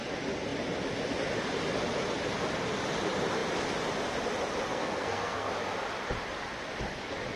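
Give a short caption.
Sea waves breaking and washing up a beach: a continuous rushing surf that swells and eases slowly.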